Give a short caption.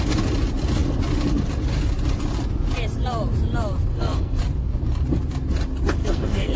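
Steady low rumble of a car driving over a gravel road, heard from inside the cabin.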